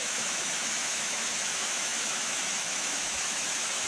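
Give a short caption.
Waterfall pouring into a pool.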